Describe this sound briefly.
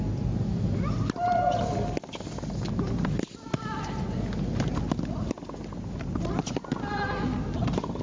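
Tennis rally.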